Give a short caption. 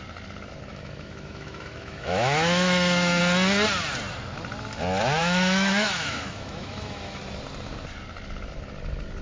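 Two-stroke chainsaw idling.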